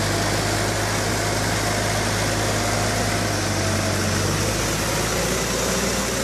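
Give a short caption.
Tractor-driven trailed 2000-litre electrostatic air-blast sprayer running: a steady rush of air and spray from the sprayer's fan over the tractor engine's constant low drone.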